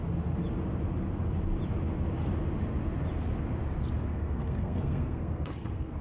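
Steady background rumble and hiss around a basketball being bounced and shot, with one sharp knock a little past the middle and a fainter knock near the end.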